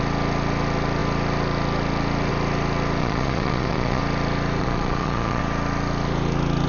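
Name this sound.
small engine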